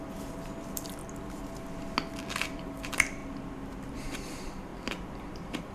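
A person peeling and eating a banana: scattered soft clicks and crackles of the peel and of biting and chewing, over a faint steady hum.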